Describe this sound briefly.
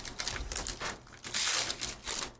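Foil wrappers of Donruss basketball card packs crinkling and tearing as the packs are handled and ripped open.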